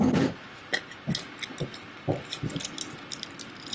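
Aluminium foil crinkling as it is handled and wrapped around a fingertip: a louder crumple at the start, then scattered small crackles.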